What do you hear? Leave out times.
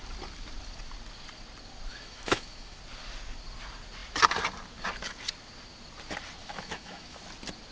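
Long-handled shovel cutting into the soil of a dug pit, a run of uneven scrapes and knocks as the blade goes in, over a steady high drone of insects.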